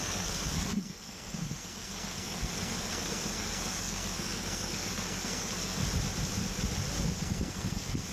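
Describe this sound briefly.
Motorboat engine running steadily.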